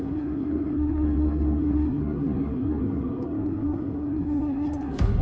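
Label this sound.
drone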